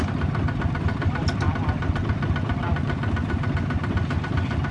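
Two-wheel walking tractor's engine running with a steady, rapid chugging, and one sharp click shortly after the start.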